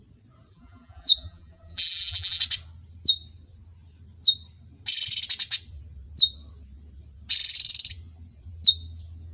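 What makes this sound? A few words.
songbird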